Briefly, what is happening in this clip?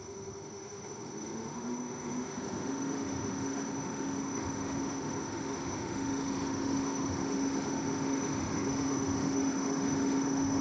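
Spiral duct forming machine running, rolling sheet-metal strip into spiral-seamed round duct.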